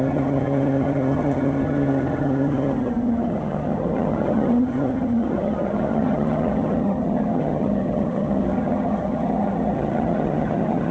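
A Yugo race car's engine, heard from inside the cabin, running hard at steady high revs. The revs drop about three seconds in, rise and fall briefly about four and a half seconds in, then hold lower and climb again near the end.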